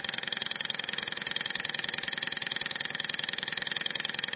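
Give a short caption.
Small metal Stirlingkit model Stirling engine running on the heat of a lighter flame, with a fast, even mechanical clatter of its piston and flywheel and a steady high whine.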